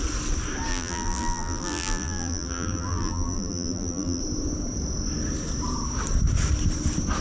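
Insects singing in one steady high-pitched tone, over a low rumble of wind and handling noise on a body-worn camera. A few dull thumps come about six seconds in.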